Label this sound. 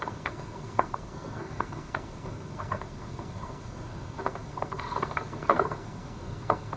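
hand tools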